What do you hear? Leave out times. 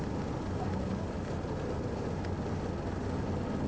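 Detroit Diesel Series 60 diesel engine of a 2001 MCI D4000 coach running steadily under way, heard from the rear seat inside the bus as a low, even drone.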